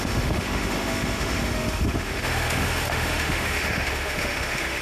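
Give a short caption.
4x4 vehicle engine running at low speed as it crawls over a rough gravel mountain track.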